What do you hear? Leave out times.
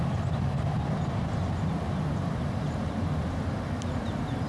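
Jet engines of a twin-engine widebody airliner climbing out after takeoff.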